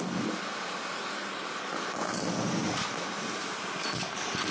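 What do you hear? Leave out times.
Vacuum cleaner running, sucking up paper confetti, sequins, coins and paper clips from a rug through a metal wand, with a steady rush of air and frequent clicks and rattles as the hard bits strike and crackle through the metal tube.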